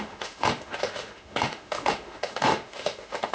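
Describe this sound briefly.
Old wall plaster with embedded mesh being picked and broken off by hand: irregular cracks and crumbling.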